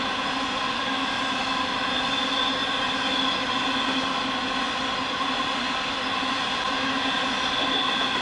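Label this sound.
freight train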